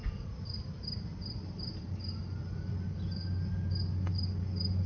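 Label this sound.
cricket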